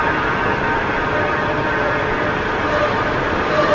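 Steady, low background noise, an even hiss-like bed with a faint steady tone coming up near the end, in a pause between spoken lines.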